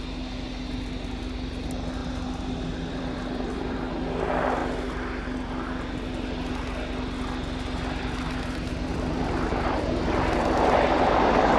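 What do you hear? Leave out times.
AH-64 Apache attack helicopter's rotor and twin turboshaft engines at low hover and moving off, with a steady tone under the rotor noise.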